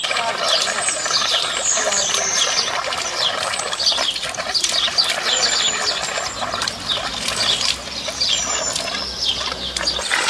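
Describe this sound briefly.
Birds singing.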